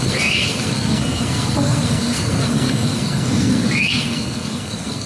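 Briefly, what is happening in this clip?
Crickets trilling steadily.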